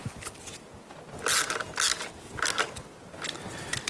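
Hand ratchet and socket clicking in a few short bursts as a front brake caliper bolt is snugged down, with a sharp metallic click near the end.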